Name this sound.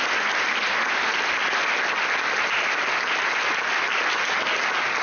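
applause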